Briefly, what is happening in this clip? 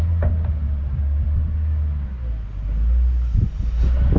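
Wheel loader's diesel engine running with a steady low rumble.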